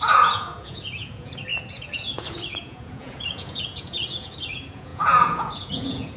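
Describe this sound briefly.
Outdoor garden ambience.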